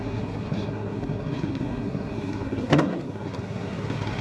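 Boat engine idling steadily, with a brief loud knock a little over two and a half seconds in.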